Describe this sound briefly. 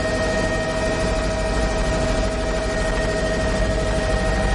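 Helicopter in flight, heard from inside the cabin: the engine and rotors give a steady low rumble and hiss, with a steady high whine on top.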